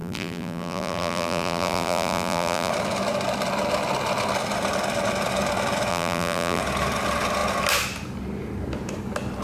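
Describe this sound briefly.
Bauer C3 Super 8 camera's DC micromotor film drive running with a steady mechanical whir.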